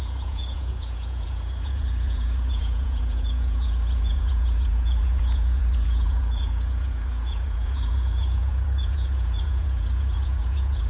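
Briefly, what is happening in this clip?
Wild forest birds chirping, many short high calls scattered throughout, over a heavy, steady low rumble that is the loudest sound.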